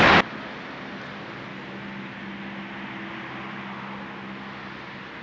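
A loud rushing noise cuts off abruptly under half a second in. What follows is a steady, faint mechanical hum with a low, even drone.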